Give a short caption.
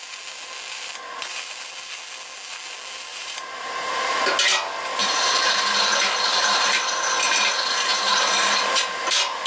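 Arc welding on steel plate: the welding arc crackling and sizzling steadily.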